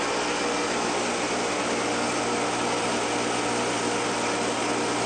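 The 20 hp electric motor of a solar-powered atta chakki (wheat flour mill) running steadily and driving the mill through V-belts. It makes a steady hum under an even whirring noise.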